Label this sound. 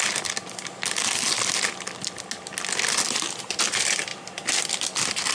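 plastic bag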